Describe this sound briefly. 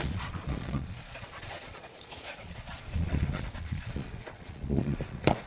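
Springer spaniel panting and snuffling as she plays with a soccer ball on grass.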